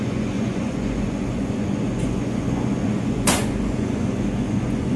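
Steady hum and rush of a commercial kitchen exhaust hood fan, with one sharp click about three and a half seconds in.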